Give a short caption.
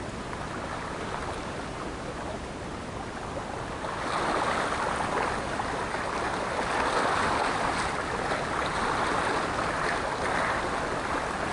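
Small sea waves washing and lapping among shoreline rocks, swelling and fading in two long surges.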